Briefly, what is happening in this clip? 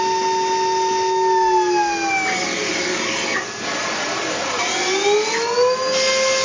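High-frequency spindle of a DATRON M8Cube CNC mill (2.0 kW) whining steadily while drilling a grid of small holes in an aluminium panel.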